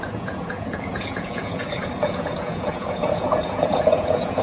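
White wine poured from a bottle into a stemmed wine glass: a thin trickle whose pitch rises slowly as the glass fills, then a louder splashing pour in the second half.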